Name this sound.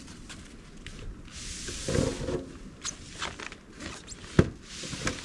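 snow shovel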